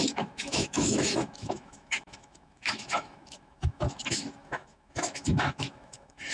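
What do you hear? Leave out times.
Mouth sounds of eating stewed sheep's head: irregular smacking, sucking and chewing as meat is pulled from the bones with the teeth and lips.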